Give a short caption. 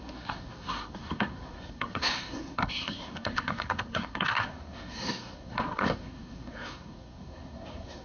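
A bristle paintbrush scrubbing dust off LCD monitor circuit boards: dry, scratchy brushing with many small clicks as the bristles catch on components.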